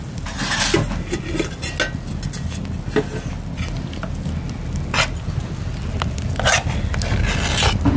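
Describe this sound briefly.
Metal scraping and clinking as batter is spooned from a metal bowl onto a wide steel pan set over a wood fire. A low steady rumble runs underneath, with scattered fire crackles.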